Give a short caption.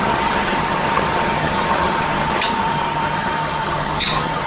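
Handheld food smoking gun's small fan motor running with a steady whine while hickory chips are lit in its bowl, pushing smoke down the hose.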